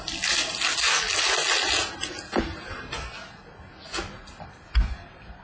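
Trading card pack handled: a crinkly rustle lasting about two seconds, typical of a foil pack wrapper being torn open, then a few light clicks of cards and one sharper knock on the table about five seconds in.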